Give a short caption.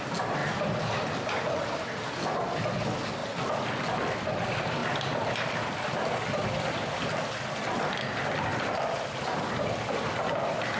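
Old wooden mill machinery running: a loud, steady rush of water mixed with irregular wooden knocking from the gearing and stampers.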